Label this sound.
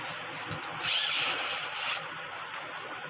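capping machine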